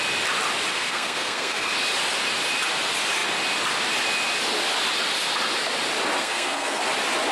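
Car-wash pressure-washer spray hissing steadily, with a faint high whine that comes and goes during the first half.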